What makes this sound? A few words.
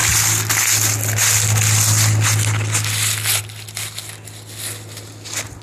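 leaves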